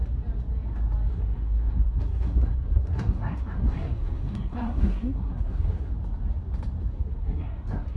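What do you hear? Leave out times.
Heard from on board a double-decker bus: a steady low rumble of the bus's diesel engine and road noise as it pulls away and drives along.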